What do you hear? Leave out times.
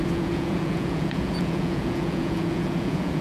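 Cabin noise inside an Airbus A320 taxiing on its engines: a steady low hum over a constant rumble, with an occasional light bump from the wheels.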